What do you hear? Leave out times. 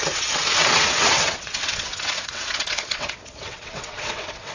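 Paper stuffing and plastic packing crinkling as they are handled and pulled out of a new handbag.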